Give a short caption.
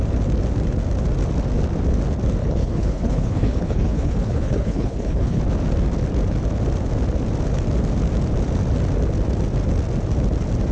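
Steady, loud low rush of wind and road noise on the microphone of a camera riding on a moving motorcycle, unchanging throughout.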